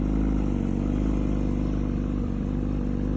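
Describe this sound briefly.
Yamaha YZF-R6 inline-four sport-bike engine running through an Akrapovič exhaust, held at a steady idle with only slight changes in pitch.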